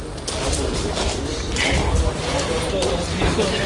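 Footsteps on gravel, with faint voices in the background.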